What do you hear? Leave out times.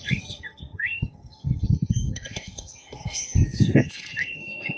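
Rainbow lorikeets and noisy miners calling at a feeder: a dense mix of shrill chirps, squawks and chatter.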